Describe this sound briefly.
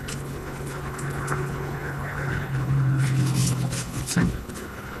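Small knife cutting raw liver held in the hand: soft wet handling and slicing with a few sharp clicks.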